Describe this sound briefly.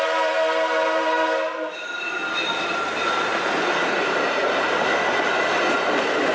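VIA Rail passenger train passing at speed.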